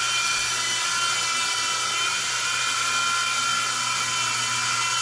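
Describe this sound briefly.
Protocol Skyline G-Series three-channel coaxial RC helicopter in flight.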